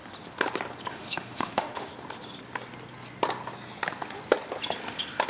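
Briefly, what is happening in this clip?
Tennis ball being served and rallied on a hard court.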